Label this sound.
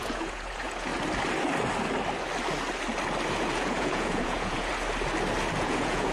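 sea waves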